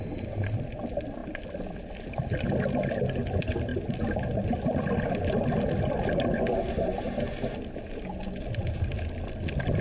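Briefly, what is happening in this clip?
Scuba diver breathing through a regulator underwater.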